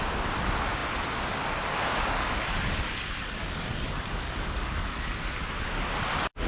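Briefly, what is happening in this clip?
Ocean surf washing onto a sandy beach, swelling and easing, with wind buffeting the microphone.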